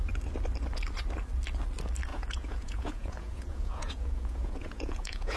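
Close-miked eating of a soft mango crepe cake: chewing with many sharp, irregular wet mouth clicks, over a steady low hum.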